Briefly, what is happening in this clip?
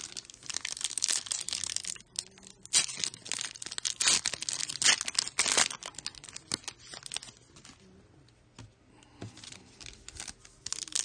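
Foil trading-card pack wrapper being torn open and crinkled, with cards handled, in irregular bursts of rustling separated by quieter pauses.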